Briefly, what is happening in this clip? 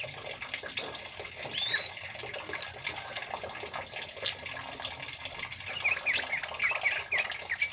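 Scarlet-headed flowerpecker calling: a fast, busy run of short, sharp, high-pitched chips and twitters that keeps going with brief lulls.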